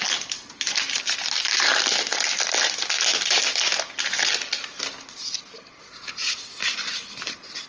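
Foil Magic: The Gathering booster pack wrapper crinkling and crackling as it is torn open and pulled apart. After about five seconds it goes quieter, with a few light ticks from the cards being handled.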